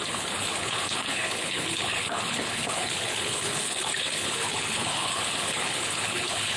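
Flour-and-egg-coated chicken wings deep-frying in hot oil: a steady sizzle with scattered pops and crackles, and one louder click a little over two seconds in.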